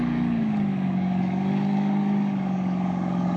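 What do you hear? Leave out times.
Baja 240 boat's V8 engine running steadily.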